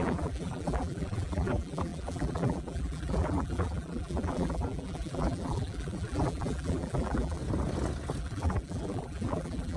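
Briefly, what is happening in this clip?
A6M3 Model 22 Zero fighter's radial engine idling on the ground, running with quick, uneven exhaust pops over a low rumble.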